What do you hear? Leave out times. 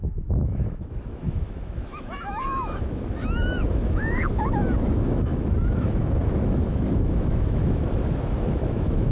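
Inflatable snow tubes sliding fast over packed snow.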